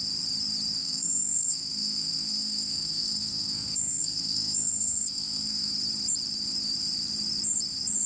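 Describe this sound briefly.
Vent alarm whistle of a home heating oil tank sounding as oil is pumped in through the fill pipe.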